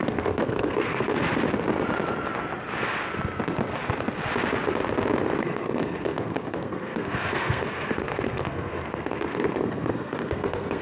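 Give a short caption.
Aerial fireworks display: a constant run of sharp bangs from bursting shells.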